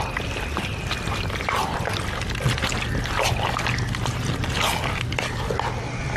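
Wooden ladle stirring chunks of mutton and coconut slices in a large black cooking pot. It makes irregular sharp knocks and clacks against the pot, about half a dozen, over a low steady hum.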